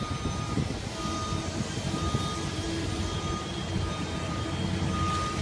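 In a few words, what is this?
reversing alarm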